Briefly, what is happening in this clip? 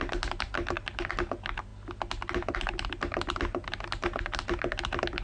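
Fast, steady typing on a 60% mechanical keyboard with 205g0-lubed Akko CS Matcha Green tactile switches, PBT keycaps, a polycarbonate plate and the tempest tape mod: a dense run of keystroke clacks with a few brief pauses.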